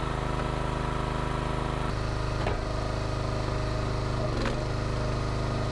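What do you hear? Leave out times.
Harbor Freight Predator 212cc single-cylinder four-stroke engine running a homemade hydraulic log splitter.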